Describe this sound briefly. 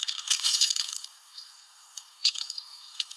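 Great spotted woodpecker pecking at sunflower seeds on a feeder tray.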